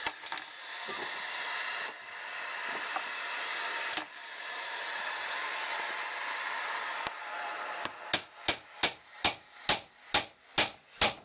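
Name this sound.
hammer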